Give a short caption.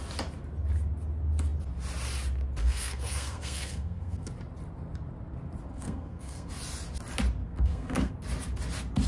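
Blue painter's tape being laid along a wooden dresser edge and rubbed flat by hand.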